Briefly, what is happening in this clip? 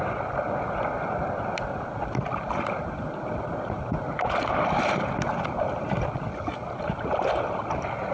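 Sea water washing and sloshing along the shore, with scattered small clicks and knocks from a spinning reel being cranked and handled.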